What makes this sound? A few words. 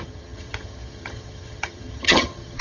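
footsteps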